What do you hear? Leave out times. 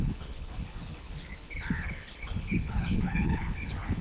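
Birds calling in the trees: many short, high, quick downward chirps, with a few lower, harsher calls among them.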